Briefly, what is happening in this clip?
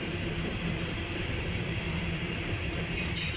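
CSX freight train of open hopper cars rolling past: a steady low rumble with rapid clicking of wheels over the rail joints.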